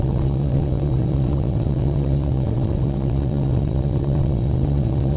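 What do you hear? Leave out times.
Ikarus C42 microlight's engine idling steadily after taxiing in, heard through the headset intercom feed.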